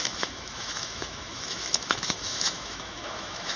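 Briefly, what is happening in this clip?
Footsteps and brushing through forest undergrowth: irregular crackles and rustles of leaves and twigs, with a few sharp snaps.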